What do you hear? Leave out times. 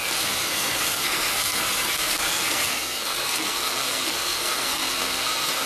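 Creality 3D printer running a print: the stepper motors whir and warble in shifting tones as the print head moves.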